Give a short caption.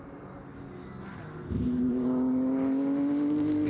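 BMW GT3 race cars at racing speed: the engines rise and fall in pitch through gear changes as the cars pass by, with a few sharp cracks at the shifts.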